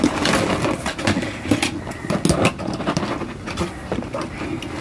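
Hands working a doll loose from its plastic and cardboard box packaging: an irregular run of small scratchy clicks, taps and rustles.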